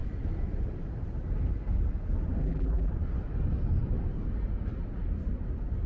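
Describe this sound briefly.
Steady low rumble of city street noise, most likely passing traffic, with no pauses or sudden events.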